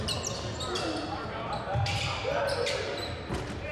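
Live basketball game sound on an indoor court: the ball bouncing on the hardwood in low thuds, short high sneaker squeaks, and players' and spectators' voices.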